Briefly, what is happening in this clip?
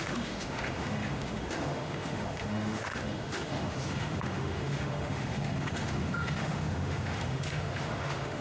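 Indistinct murmur of a gathered crowd.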